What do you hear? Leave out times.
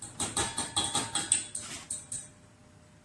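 Fingers tapping a red plastic mesh sieve over a stainless steel bowl to sift almond flour.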